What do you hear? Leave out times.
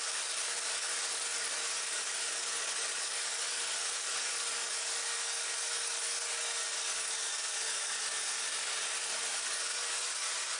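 Bench-mounted electric drill running a wire wheel brush, with a steel spanner held against it to wire-brush it clean: a steady motor whine under the hiss of the wire bristles scraping the metal. The motor's pitch sags slightly at times.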